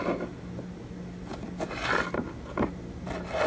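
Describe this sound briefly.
Sandwich cookies being slid across and stacked on a wooden tabletop by hand: short, irregular scrapes and light clicks, about eight of them, over a faint steady hum.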